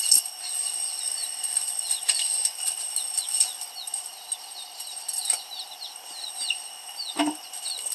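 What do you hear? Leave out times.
Village chickens cheeping and clucking.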